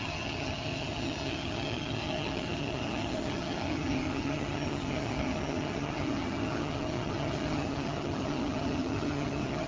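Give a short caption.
KTX-Sancheon high-speed train rolling along the platform track.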